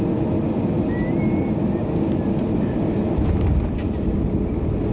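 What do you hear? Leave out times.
Airbus A320 cabin noise on final approach: a steady rumble of engines and airflow heard from a window seat by the wing.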